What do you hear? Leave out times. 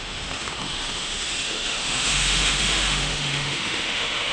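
Heavy rain falling on a wet city street.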